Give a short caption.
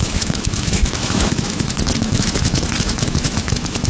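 Hands rubbing and fidgeting, palms and fingers working against each other, making a continuous run of soft crackles, rustles and small clicks.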